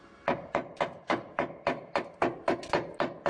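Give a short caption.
A welder's chipping hammer knocks slag off a fresh stick-weld bead on a steel beam.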